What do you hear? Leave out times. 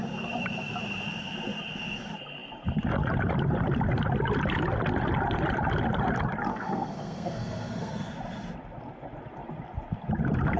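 Scuba diver breathing underwater through a regulator, about five breaths in a row. Each inhale is a thin hiss, sometimes with a faint whistle.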